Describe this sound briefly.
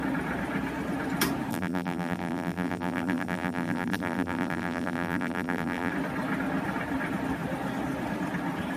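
Bendix 7148 washing machine running its main wash, a faint steady motor hum with a handful of short, sharp clicks at irregular intervals.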